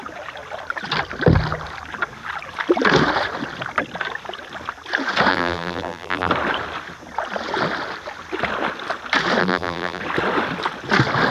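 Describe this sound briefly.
Kayak paddle strokes.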